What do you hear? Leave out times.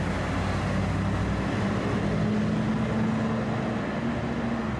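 Diesel engine of a heavy fire truck pulling away and driving past, towing a trailer-mounted large fan.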